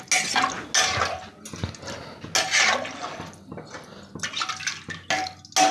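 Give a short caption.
Metal ladle stirring rice and water in a pressure cooker: liquid sloshing in repeated strokes, with scrapes and light clinks of the ladle against the pot.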